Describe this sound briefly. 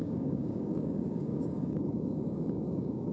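Steady, deep engine and airflow noise inside the cabin of an Airbus A320 climbing after takeoff, even in level with no changes.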